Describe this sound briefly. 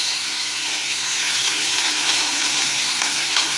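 Steady hum of a running press brake over a hissing, crackling workshop noise, with a few light clicks as a stainless steel sheet is handled and lifted.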